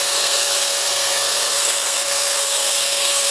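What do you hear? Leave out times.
A handheld electric air appliance running steadily, aimed into an open rocker panel: a constant rush of air with a steady motor whine.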